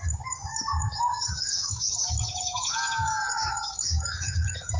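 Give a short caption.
Birds chirping and calling in many short notes, over a steady, pulsing high insect trill, with soft low thumps throughout.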